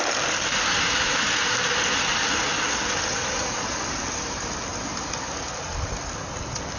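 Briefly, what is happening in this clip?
Garden-scale model goods train approaching and running past close by, its wheels ticking rapidly over the track.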